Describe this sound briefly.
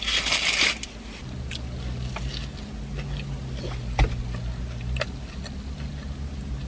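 Close-up chewing of a burger topped with chips, with scattered short rustling and mouth noises.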